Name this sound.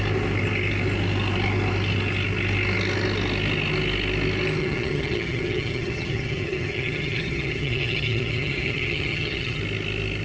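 tractor engine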